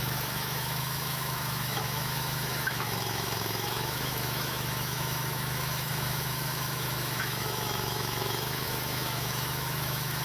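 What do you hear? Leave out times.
John Deere 318 garden tractor's 20 hp Honda engine running steadily under load as the tractor pushes dirt with its front blade.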